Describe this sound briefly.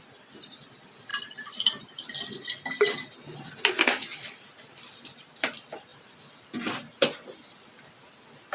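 Scattered faint taps, clinks and drips from handling a glass separatory funnel and a bottle of saturated salt solution.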